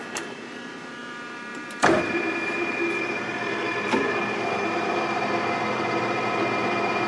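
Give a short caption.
South Bend G-26T engine lathe running with a steady multi-tone whine.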